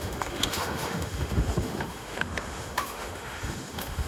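Electric mountain bike riding fast down a dirt trail: a rough, continuous tyre rumble over the bumpy ground and wind buffeting the microphone, with several short sharp rattles as the bike jolts over bumps.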